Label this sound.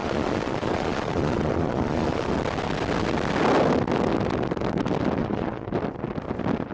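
wind noise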